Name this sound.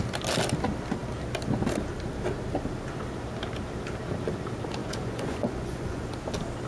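plastic bag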